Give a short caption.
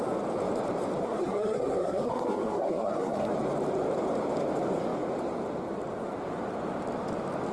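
N gauge model train running along the layout's track.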